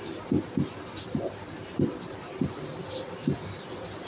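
Marker pen writing on a whiteboard: about six faint, short strokes as words are written out.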